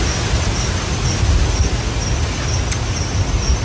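Night insects chirping, a faint high chirp repeating about twice a second, over a steady low rumble.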